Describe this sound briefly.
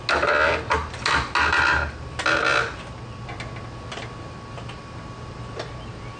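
Hand tools and the belt drive of a Camaro's engine being worked as the belt tensioner is levered back with a breaker bar to release the belt. There are a couple of light clicks.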